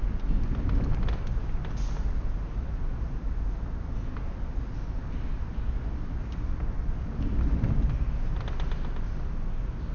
Punto Franco Nord, house, Trieste, Italy - doors
massive wooden door squeak, on the ground floor of abandoned house number 25, old harbor ambience, drops ...